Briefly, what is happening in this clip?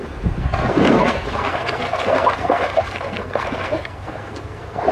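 Water splashing and sloshing in irregular bursts, as of someone moving about in a river, with quieter stretches in between.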